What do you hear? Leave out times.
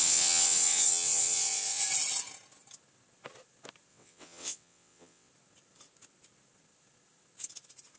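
Table saw's circular blade cutting through a wooden board.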